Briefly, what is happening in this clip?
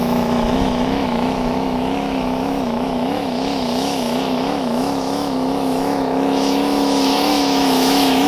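Diesel pulling pickups under full load on a pull track: an engine held at high revs with a steady, slightly warbling note.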